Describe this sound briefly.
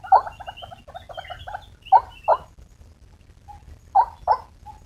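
White-breasted waterhen calling.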